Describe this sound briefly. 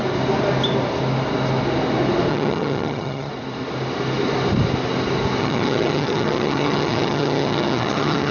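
Steady whirring drone of ventilation fans and running machinery, with a low hum underneath and a few soft knocks.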